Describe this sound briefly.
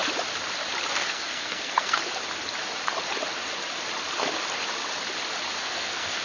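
Mountain valley stream flowing: a steady rush of water.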